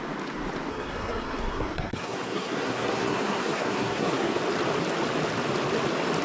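Small rocky creek rushing and splashing over cobbles, a steady rush that gets louder about two seconds in. A couple of brief sharp knocks come in the first two seconds.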